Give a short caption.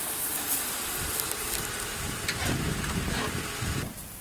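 Pickup truck engine idling steadily.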